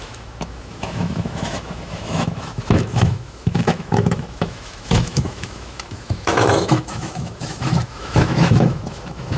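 A small square of drywall being cut out by hand: irregular scraping and rubbing of a blade through the wallboard, with a few sharp knocks and cracks in the middle as the piece is worked loose.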